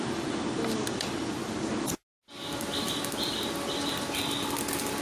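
Outdoor village ambience with a short dropout about two seconds in; after it, a bird chirps in a quick series of short calls over a faint steady hum.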